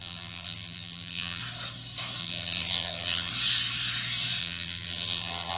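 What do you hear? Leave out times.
A steady hiss that swells and fades several times, over a constant low hum.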